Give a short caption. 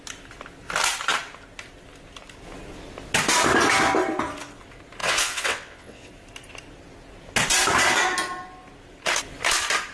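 Toy gun being fired.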